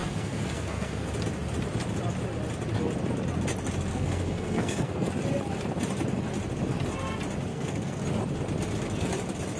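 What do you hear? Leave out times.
Steady city road traffic noise heard from a moving vehicle, with voices mixed in.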